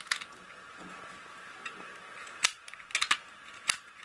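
Tiger hand-held sewing machine squeezed stitch by stitch through fabric: about five sharp mechanical clicks at uneven intervals, one near the start and the rest bunched in the second half.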